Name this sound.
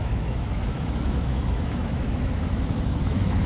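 traffic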